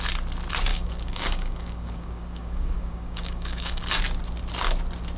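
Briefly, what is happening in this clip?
Foil trading-card pack wrappers crinkling and tearing open in irregular bursts.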